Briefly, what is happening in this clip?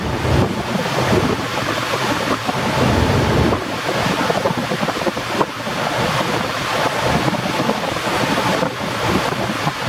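Steady rushing noise of wind on the microphone and open water.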